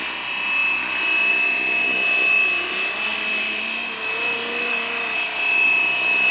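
FlyWing FW450 V3 electric RC helicopter in flight: its motor and drive give a steady, high-pitched whine over the rush of the spinning rotor blades.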